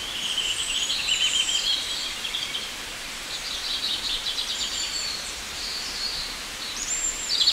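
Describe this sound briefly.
Birds chirping and singing, many short overlapping calls and quick whistled glides, over a faint steady hiss.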